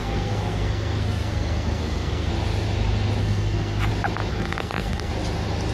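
A steady low hum runs throughout, with a few sharp clicks clustered about three and a half to four and a half seconds in.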